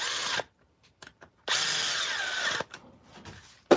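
Cordless drill with a bit running on a turbocharger, in two bursts: a short one at the start and a longer one of about a second in the middle, its pitch wavering as the speed changes. A sharp clatter near the end.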